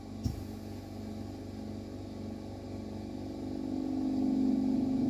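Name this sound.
machine hum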